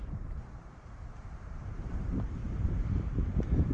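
Wind buffeting the microphone of a handheld GoPro action camera: an uneven low rumble that gusts stronger toward the end.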